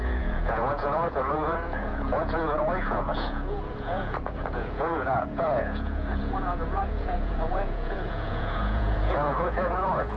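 Men's voices on an old, noisy field audio tape recording, calling out objects in the sky, with a steady low rumble and hiss beneath them.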